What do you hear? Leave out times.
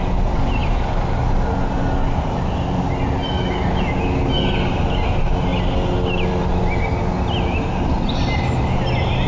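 Woodland ambience in spring: many small birds chirping in quick, short calls over a steady low rumble, with wild turkeys calling among them.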